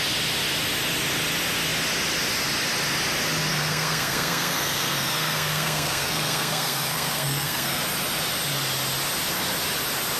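Turbocharged diesel engine of a John Deere super stock pulling tractor at full throttle, hauling a weight-transfer sled down the track. It is loud and steady.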